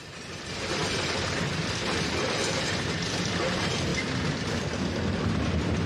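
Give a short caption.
A theme-park ride rolling along its rails.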